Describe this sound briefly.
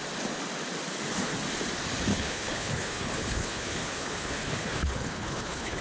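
River rapids rushing steadily past a whitewater kayak, with occasional short splashes and knocks from the paddle and hull.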